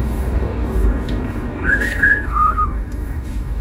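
A person whistling two short notes about halfway through: the first slides up and holds, the second is lower and brief. A low steady hum lies underneath.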